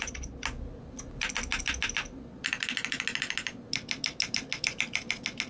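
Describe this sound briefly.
Typing on a Metakey TENET70 mechanical keyboard with a polycarbonate plate, lubed Alpaca v2 linear switches and GMK doubleshot ABS keycaps.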